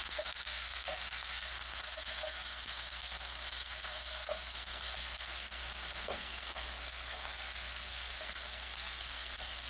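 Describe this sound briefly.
Butter sizzling in a hot cast-iron skillet as bread slices fry in it: a steady hiss with small scattered pops.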